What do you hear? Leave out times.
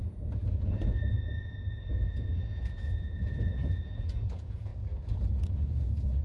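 ICE train rolling through the track field, heard from inside a passenger compartment: a steady low rumble with scattered sharp clicks from the wheels on the track.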